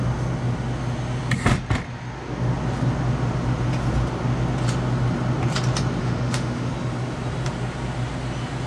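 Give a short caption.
Steady low machine hum.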